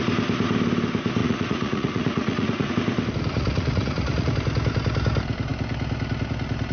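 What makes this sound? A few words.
dirt bike engine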